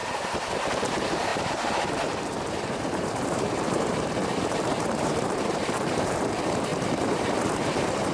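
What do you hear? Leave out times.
Express passenger train running at high speed, heard from an open coach doorway: a steady rush of wind and wheel-on-rail noise.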